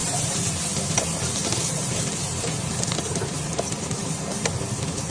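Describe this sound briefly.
Minced ginger frying in oil in a non-stick pot and stirred with a wooden spatula, with scattered taps and scrapes of the spatula.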